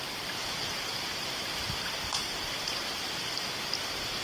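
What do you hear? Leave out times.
Steady hiss of the woods at night.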